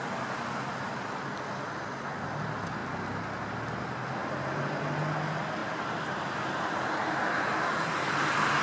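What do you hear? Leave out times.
Steady rumble of road traffic, with passing vehicles swelling and fading several times.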